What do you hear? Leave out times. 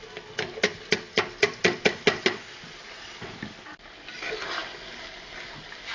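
Metal spatula stirring basmati rice into meat in a metal cooking pot, clinking and scraping against the pot.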